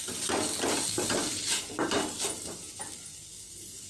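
Wooden spatula scraping and stirring a thick masala of onion, tomato, garlic and chilli powder frying in a stainless steel pot, with a soft sizzle. The strokes come quickly for about three seconds, then stop, leaving only a faint sizzle.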